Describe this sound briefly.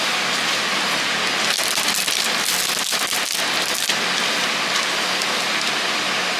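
Plastic wrapping and cardboard packaging being handled.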